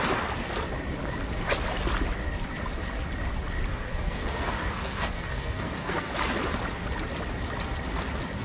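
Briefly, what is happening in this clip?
Small waves lapping and splashing against a rocky shoreline, with wind on the microphone and a low steady hum underneath.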